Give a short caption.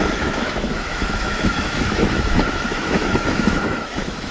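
Mountain bike rattling down a rough dirt forest trail: chain and frame clatter, knocks over roots and rocks, tyre and wind noise, with a steady high whine that comes and goes.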